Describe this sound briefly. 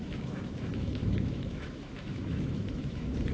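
Heavy rain pouring steadily, with repeated low rumbling swells that rise and fade.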